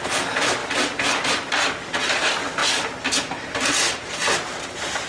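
A large spatula spreading clay-based wallpaper paste over the back of a crumpled brown-paper sheet, a series of quick scraping strokes, a few a second.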